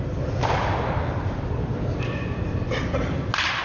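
A baseball bat striking a pitched ball once, a sharp crack near the end with a brief ring after it, over a steady low background rumble.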